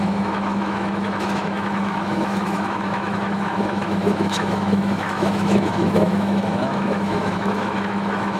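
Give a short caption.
Bakery dough-kneading machine running steadily: a constant motor hum as its hook churns dough in the steel bowl.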